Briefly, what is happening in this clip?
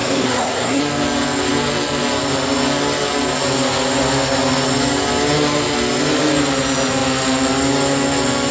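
The eight electric motors and propellers of a large OFM GQuad-8 octacopter hovering, a steady many-toned buzz.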